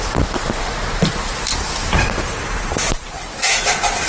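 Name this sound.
oven door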